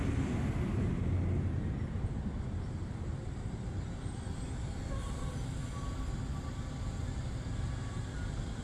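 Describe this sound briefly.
City bus diesel engines at a kerbside stop, over steady traffic noise.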